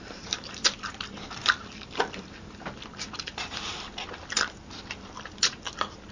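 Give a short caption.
Close-miked eating of Popeyes fried chicken: chewing and crunching, with many short, sharp crackles and clicks.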